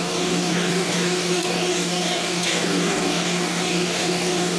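Steady electric motor hum from a Hayward H350FDN gas pool heater and its pool equipment during start-up, with a few light clicks in the first three seconds.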